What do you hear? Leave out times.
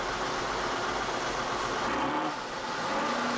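Tatra 813 8x8 trial truck's diesel engine revving up and down again and again under load in the mud, with several short hisses of air from the brakes.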